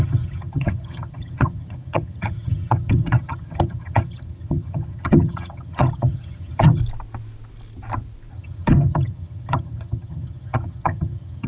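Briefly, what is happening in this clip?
Choppy water slapping against a kayak's hull, a string of irregular sharp knocks and splashes over a steady low rumble.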